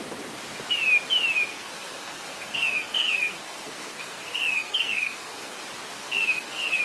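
Hunting dog's beeper collar sounding its point signal: pairs of short, high, falling beeps repeated about every two seconds, the sign that the dog is standing on point.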